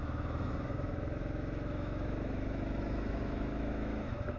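Kawasaki KLR650's single-cylinder four-stroke engine running steadily as the motorcycle rides along, with a short break in its note near the end, heard as a gear change up.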